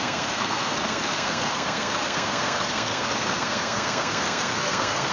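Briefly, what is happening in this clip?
Spring-fed stream splashing down a small cascade over mossy rocks: a steady rush of running water.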